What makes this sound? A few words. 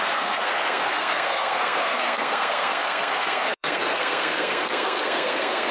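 rushing noise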